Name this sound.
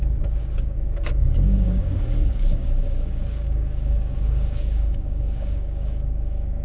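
car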